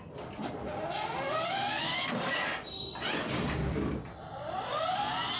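Electric drive motors and gearboxes of a battery-powered ride-on toy car whining. The whine rises in pitch twice as the car speeds up, with a couple of sharp clicks in between.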